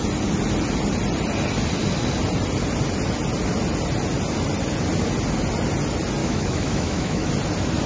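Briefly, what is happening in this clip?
Steady, even noise of a rice blending and bagging line running, with rice grain pouring through the plant.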